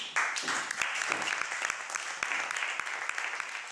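A small audience applauding: steady hand-clapping that starts at once, with single sharp claps standing out from the rest.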